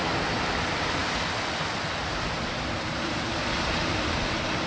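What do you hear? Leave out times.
First a steady rush from a camping stove burning under a pot of boiling seawater with crab steaming in it.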